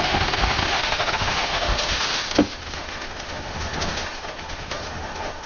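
Construction-site noise: a low steady drone under a broad rushing hiss, with a single knock nearly two and a half seconds in.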